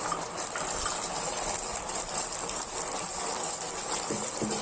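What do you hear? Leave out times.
Chopped onion sizzling in hot oil in a nonstick frying pan, with scattered clicks and scrapes from a wooden spatula stirring it. A faint steady hum runs underneath. The sizzle breaks off briefly at a couple of edits.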